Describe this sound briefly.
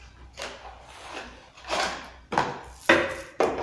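Gloved hands opening a small cardboard box and pulling out a new chainsaw chain: cardboard and wrapping rustling and scraping.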